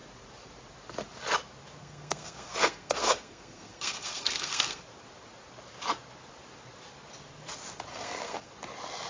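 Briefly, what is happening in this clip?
Palette knife scraping and spreading acrylic paint across a canvas pad.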